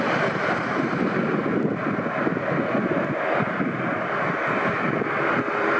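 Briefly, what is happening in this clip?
Twin Pratt & Whitney PW127-series turboprop engines of ATR 72-600 airliners running: a steady propeller drone with a loud hiss.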